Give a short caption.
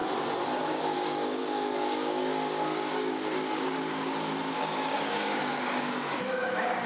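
Two V8 drag cars, a V8-swapped Nissan Silvia and a Ford Falcon XR8, launching and running at full throttle down the drag strip, heard from the grandstand.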